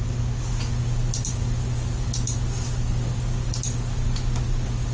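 Computer mouse clicking: three quick press-and-release double clicks about a second apart, then a couple of fainter ones, over a steady low hum.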